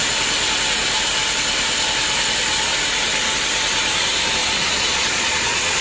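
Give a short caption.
Vertical band sawmill running steadily as its blade rips lengthwise through a teak log: a loud, even, high-pitched whir of the blade and motor.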